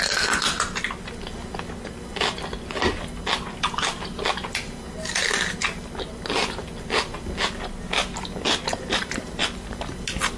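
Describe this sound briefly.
Close-miked crunchy biting and chewing of raw vegetables, a red sweet pepper and cucumber slices, with many short crisp crunches.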